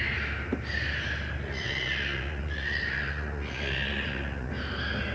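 A wild animal calling over and over: faint, rasping hisses with no clear pitch, about one a second, each falling slightly.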